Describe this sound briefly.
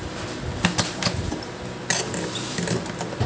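Scattered clicks, taps and knocks of hands and tools handling a Lenovo IdeaPad laptop's plastic bottom case.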